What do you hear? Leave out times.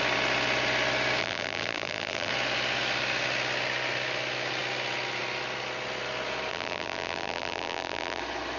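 Caterpillar 306 mini excavator's diesel engine idling steadily, heard close up through its open engine cover.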